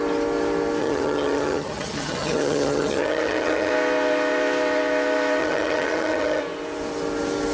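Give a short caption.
Steam locomotive's chime whistle blowing several long blasts.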